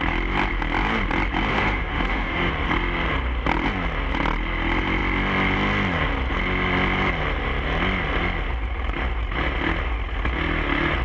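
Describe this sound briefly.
Off-road motorcycle engine heard from on the bike, its pitch rising and falling again and again as the rider opens and closes the throttle, over a heavy low wind rumble and jolts on the mounted camera.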